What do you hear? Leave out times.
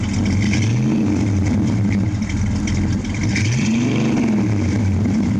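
Chevy 350 cubic-inch small-block V8 in a 1950 Chevrolet Fleetline idling through dual exhausts.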